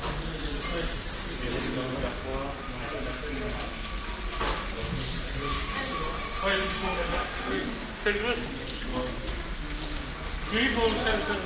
The whole U-Bahn trip from Rathaus Neuköln to Alexanderplatz. Binaural recording.
Germany, 22 October 2010